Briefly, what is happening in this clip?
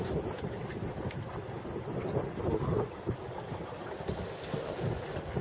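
Steady low wind noise buffeting the microphone on an open boat.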